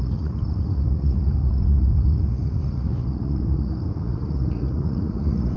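Crickets trilling steadily in a continuous high chirring, over a low rumble.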